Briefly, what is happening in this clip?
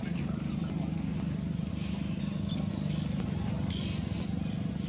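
A steady low engine hum, with short high chirps scattered over it.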